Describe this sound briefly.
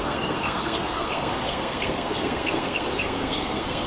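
Steady rush of river water.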